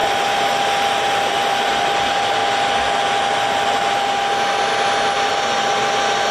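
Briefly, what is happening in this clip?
Jet aircraft engines running steadily at low power: a constant high whine over an even rushing roar, with no change in pitch or level.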